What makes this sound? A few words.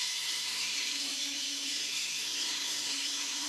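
cut-off tool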